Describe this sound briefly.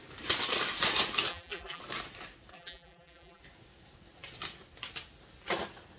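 Scattered light clicks and knocks of small objects being handled in a kitchen.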